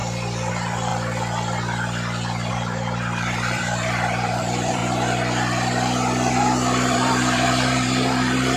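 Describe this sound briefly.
New Holland tractor's diesel engine running hard under the load of a train of trolleys, pouring black smoke.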